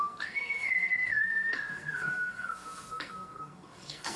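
A person whistling: one long note that jumps up and then slides down slowly in small steps, followed near the end by a second note that rises. A few faint clicks lie underneath.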